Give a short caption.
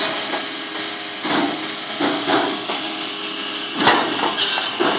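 GROWI firewood circular saw running under load, its blade cutting through wood several times with a harsh high-pitched rasp. Cut chunks of firewood knock and clatter on the machine and the conveyor belt throughout.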